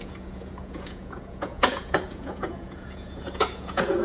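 Scattered light clicks and knocks of hard plastic being handled as the yellow top housing of a Kärcher WD6 Premium wet-and-dry vacuum cleaner is lifted and its wiring is worked on, the sharpest knock about one and a half seconds in.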